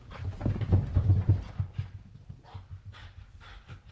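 French bulldog panting close by, loudest over the first couple of seconds.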